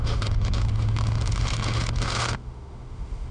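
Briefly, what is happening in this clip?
Plastic soft-bait bag crinkling and crackling as hands dig in it for a worm.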